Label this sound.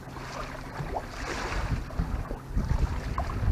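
water waves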